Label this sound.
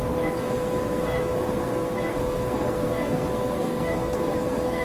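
patient monitor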